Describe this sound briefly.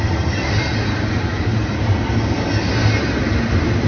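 Double-stack container freight train passing close by at speed: a steady rumble of steel wheels on rail.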